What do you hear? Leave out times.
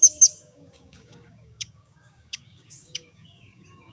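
Velvet-fronted nuthatch (rambatan) calling.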